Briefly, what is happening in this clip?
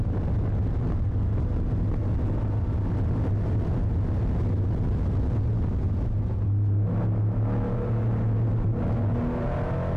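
Air-cooled 3.0-litre flat-six engine of a 1980 Porsche 911 SC race car, heard loud from inside the cabin under hard acceleration. The engine note climbs through the revs, drops briefly at two gear changes and climbs again.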